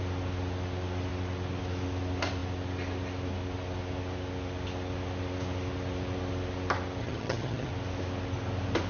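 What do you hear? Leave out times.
Chess pieces being set down and a chess clock being pressed, heard as short sharp clicks now and then over a steady machine hum.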